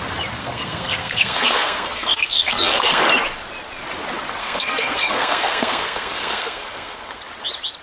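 Small birds chirping in short, quick calls over a steady outdoor hiss; the sound cuts off to silence near the end.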